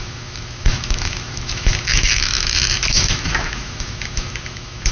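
Yellow insulating tape on a small transformer crinkling and tearing as it is peeled back by hand, in several short spells with a few sharp clicks.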